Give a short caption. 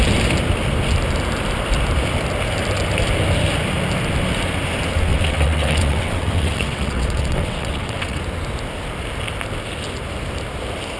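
Wind buffeting the microphone over a mountain bike's tyres rolling and crunching on packed dirt and gravel.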